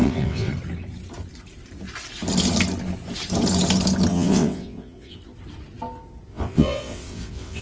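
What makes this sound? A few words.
water tap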